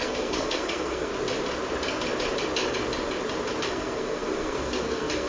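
Chicken pieces sizzling in hot oil in a pan, with irregular crackles over a steady low rush, as the meat starts to release its water.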